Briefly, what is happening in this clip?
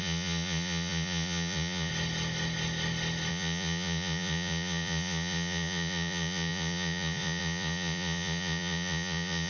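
Diamond-cut wheel lathe running steadily, spinning an alloy wheel as its cutting tool machines across the face.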